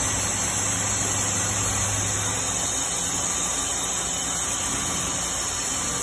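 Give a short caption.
Hurco VTXU 5-axis CNC vertical machining center running a program, its spindle and end mill milling a metal part held in a vise. A steady high-pitched noise runs over a low hum.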